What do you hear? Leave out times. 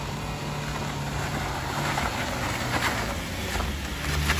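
Small Toyota MPV engines labouring up a steep, loose-gravel incline, running under load with a low steady hum.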